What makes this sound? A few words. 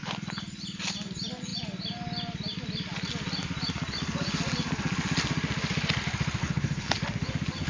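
animal call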